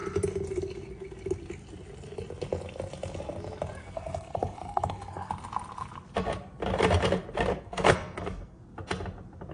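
Liquid pouring through a funnel into a dallah-style vacuum flask, the note climbing steadily as the flask fills. A burst of clattering knocks follows about two-thirds of the way through.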